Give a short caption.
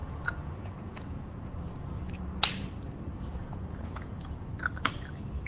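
Yorkie chewing a snack, with a few sharp crunching clicks.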